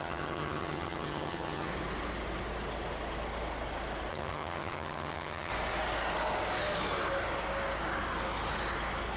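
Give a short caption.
Steady highway traffic running close by, tyres and engines making a continuous noise, with several vehicles sweeping past one after another, rising and falling in pitch as they pass.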